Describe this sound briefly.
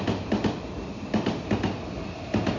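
Odakyu 30000 series EXEα Romancecar electric train passing at speed.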